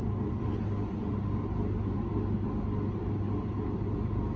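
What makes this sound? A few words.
motor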